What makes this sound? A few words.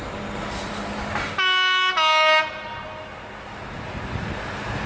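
locomotive horn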